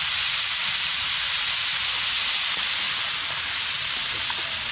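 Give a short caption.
Snails sizzling on a hot stone slab: a steady hiss of steam that slowly dies down.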